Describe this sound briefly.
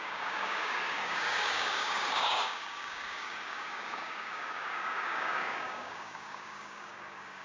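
Road traffic passing close by: two vehicles go past one after the other, each swelling up and fading away, with a brief louder burst at the peak of the first, over a steady background hiss.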